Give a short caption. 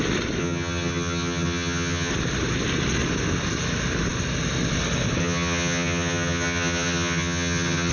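Helicopters running on the ground and flying close by: steady engine and rotor noise with a fast regular beat of the blades and a high whine.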